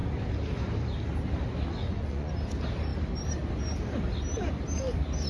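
Small birds chirping, short high calls coming more often in the second half, over a steady low background rumble.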